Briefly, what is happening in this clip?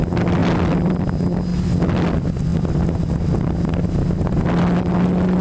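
DJI F550 hexacopter's brushless motors and propellers humming steadily in flight, loud and close from a camera mounted on the frame.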